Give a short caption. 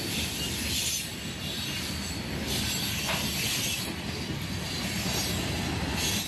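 Norfolk Southern mixed freight train's cars (tank cars, hoppers, boxcars and gondolas) rolling past: a steady rumble and clatter of steel wheels on the rails.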